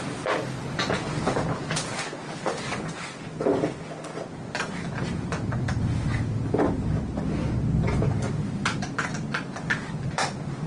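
Irregular light clicks and taps with a few louder knocks, scattered unevenly, some coming several in quick succession.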